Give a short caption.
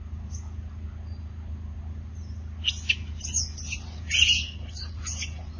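Macaques squealing.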